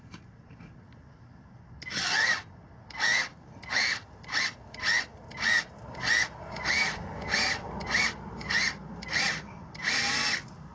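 Cordless drill/driver driving a security screw up into a metal underbody shield in short trigger bursts. About fourteen whirring pulses, roughly half a second apart, start about one and a half seconds in, and the last couple run longer.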